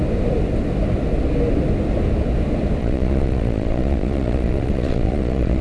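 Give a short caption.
Wind buffeting an outdoor camera microphone: a steady low rumble.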